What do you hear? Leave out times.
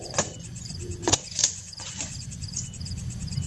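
Thin wooden branches being chopped and snapped.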